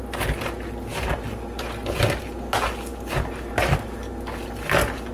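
Hand-held food chopper jabbed down into moist cornbread dressing mix in a plastic bowl, breaking up the cornbread and bread: a run of irregular soft thumps and crunches, about one or two a second.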